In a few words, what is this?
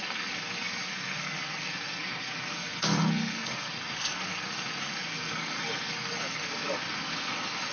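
car being hit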